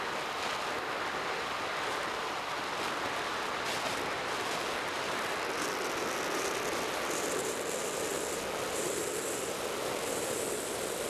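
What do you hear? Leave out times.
Onboard sound of a Bixler RC glider in flight: its electric pusher motor and propeller whining under a loud rush of wind over the camera's microphone.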